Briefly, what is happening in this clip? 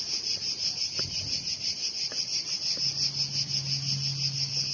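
Steady, high, shrill chorus of insects chirring in the trees, pulsing finely without a break.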